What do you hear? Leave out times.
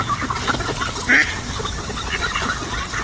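A flock of mallard ducks feeding on the ground, quacking now and then, with many quick pecking clicks from their bills.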